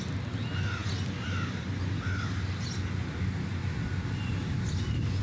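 Birds calling in the trees: three short calls in the first couple of seconds, then fainter calls and thin high chirps, over a steady low rumble.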